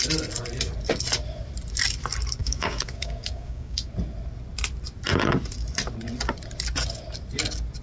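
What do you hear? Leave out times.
Hands handling the stripped end of a shielded Cat 6 cable.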